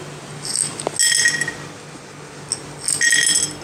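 Dried rajma (kidney) beans tipped from small plastic cups onto a plate, clinking and ringing as they land, in two short bursts: one about a second in and another about three seconds in.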